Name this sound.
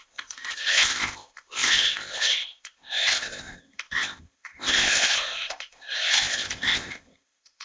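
scraping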